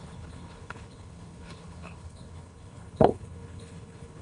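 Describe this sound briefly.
A few sharp metallic clicks over a faint steady background as an air rifle's parts are handled.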